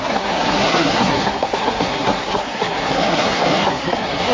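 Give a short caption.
Trains at a station. First, loud diesel train noise with steady engine tones, from the Class 158 diesel unit pulling out.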